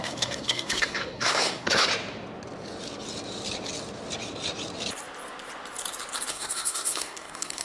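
Razor blade scraping dried white crust off a black granite countertop: a fast run of short scratchy strokes, with two broader swishes about one and a half seconds in and a quieter pause midway before the quick scraping resumes.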